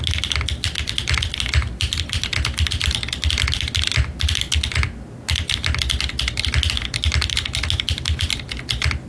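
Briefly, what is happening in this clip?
Fast, continuous typing on an EE-AT mechanical keyboard fitted with Alexotos Edition Obscura switches and GMK Oblivion Git keycaps: a dense stream of keystroke clacks.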